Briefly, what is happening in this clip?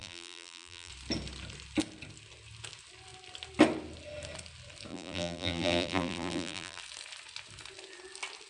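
Beaten egg with chopped herbs poured into a hot pan, sizzling loudly at once, the frying hiss slowly dying down as the omelette sets.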